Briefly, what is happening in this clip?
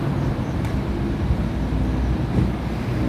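Steady low rumble of a motor vehicle running.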